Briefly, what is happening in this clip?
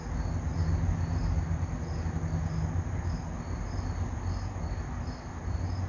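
Insects chirping, crickets by the sound.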